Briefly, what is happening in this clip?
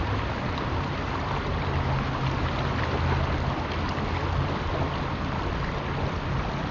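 Flowing river water rushing steadily.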